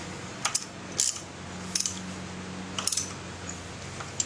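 Small metal parts of a trike's disc-brake mount, the bracket, bolts and washers, clinking and clicking as they are handled and fitted by hand: a handful of sharp clicks spread a second or so apart, over a steady low hum.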